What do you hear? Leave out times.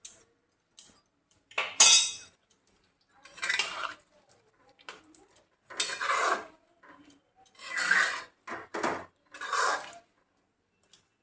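Metal spatula stirring thick chickpea curry in a metal kadai.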